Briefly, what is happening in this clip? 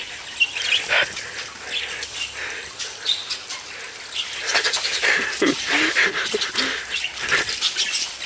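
Sounds of a small dog moving about, with a few short sharp sounds scattered through.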